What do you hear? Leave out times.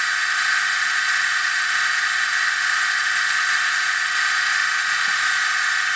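ORCA Blitreme 3 brushless RC motor with a 32-tooth pinion, driving a load motor through gears at full throttle on a motor dyno at about 21,600 rpm.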